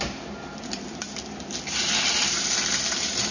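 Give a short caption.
Fish-paste satsuma-age patties sizzling in a lightly oiled nonstick frying pan.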